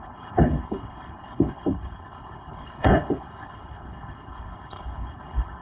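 Snap-off utility knife blade cutting into water beads held in the fingers: a few sharp taps and knocks in small pairs, the loudest about three seconds in, then fainter ticks near the end.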